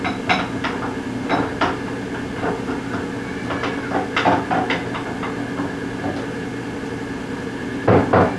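Scattered light clicks and knocks, with two louder knocks close together near the end, over a steady low hum.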